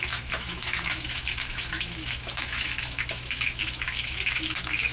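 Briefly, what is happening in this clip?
Crispy-mix-coated chicken bones deep-frying in oil in a wok, a steady sizzle full of small crackling pops.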